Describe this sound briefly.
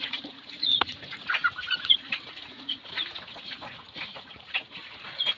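Farm animals eating: many small clicks and smacks of pecking and chewing at feed, with a few short calls from ducks or chickens.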